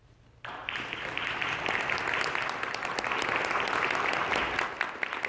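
Audience applause breaking out about half a second in, after a moment of near silence, and building, with sharp individual claps standing out near the end.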